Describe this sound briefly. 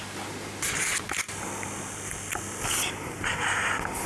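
Handling noise on a wooden tabletop: scattered scrapes and rustles with a few sharp clicks, as a small battery lead is plugged in and the battery pack and a phone are set down.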